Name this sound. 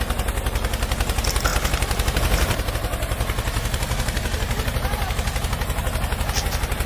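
tractor engine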